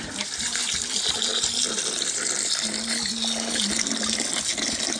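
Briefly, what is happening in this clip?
Water running and splashing steadily, as from a tap or pour into a basin.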